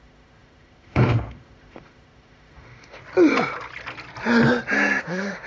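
One sharp hit about a second in, then from about three seconds a person coming up from having their head dunked in water, gasping and making wordless groaning sounds that rise and fall in pitch.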